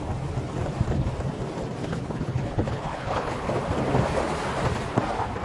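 Vehicle tyres crunching over gravel, then splashing through a shallow stony creek from about three seconds in, water spraying off the wheel. Wind rushes over the microphone.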